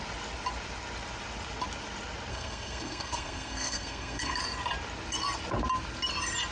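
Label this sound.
fork scraping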